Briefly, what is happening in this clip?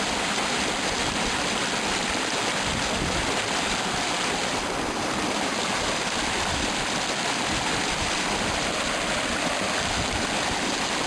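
A fast-flowing mountain river rushing close by, as a loud, steady wash of water noise.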